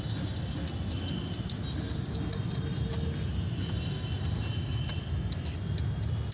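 A dog's claws clicking irregularly on a tiled floor and a plastic football knocking as the Labrador handles it in its mouth, over a steady low rumble.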